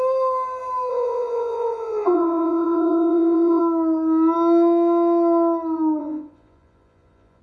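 A large white dog howling: one long howl of about six seconds that steps down in pitch about a second in, holds, then sags as it ends.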